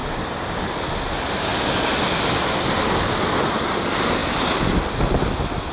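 Atlantic surf breaking and washing over the rocks, swelling to a crash and hiss of foam about one and a half to four and a half seconds in. Then gusts of strong wind buffet the microphone with low rumbles and thumps near the end.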